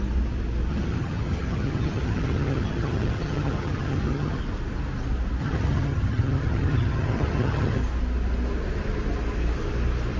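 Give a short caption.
City street traffic: a steady low rumble of passing cars and other vehicles.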